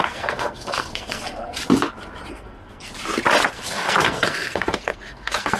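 Large paper plan sheets rustling and crinkling as they are turned over by hand, in two spells with a short lull between.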